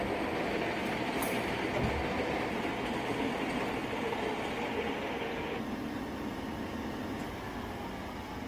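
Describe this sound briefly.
Big centre lathe running with a large steel tube turning in its chuck: a steady mechanical drone.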